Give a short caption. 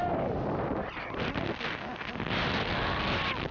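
Wind rushing over the camera microphone during a tandem parachute descent under an open canopy, a steady loud rush.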